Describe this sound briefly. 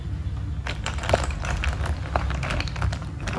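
Apple snail shells clicking and clattering against each other and the aluminium pot as they are stirred with a long wooden stirrer in boiling milk.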